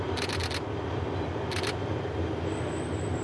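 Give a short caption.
Heritage diesel train running across a river viaduct at a distance, its engines giving a steady drone.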